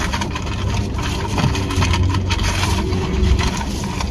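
Car engine idling, heard from inside the cabin as a steady low hum, with faint rustling and small knocks of someone rummaging by the seat.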